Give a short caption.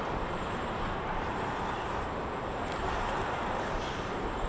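Diesel engine of a heavy-haul semi truck running as it pulls a loaded trailer slowly forward.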